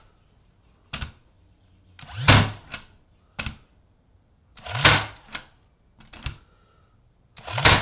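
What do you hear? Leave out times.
Craftsman V20 18-gauge cordless brad nailer driving 2-inch brads into wood.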